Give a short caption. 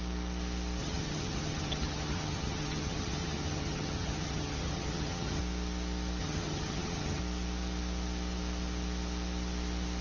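Steady electrical mains hum with a stack of constant tones over a hiss, unchanging throughout.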